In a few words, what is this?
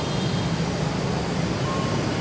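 ambient noise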